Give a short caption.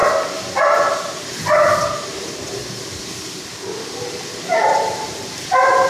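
A dog barking in a shelter kennel.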